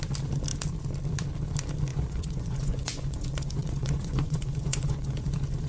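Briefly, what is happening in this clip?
Fire burning: a steady low rumble of flames with irregular sharp crackles and pops scattered throughout, a few of them louder.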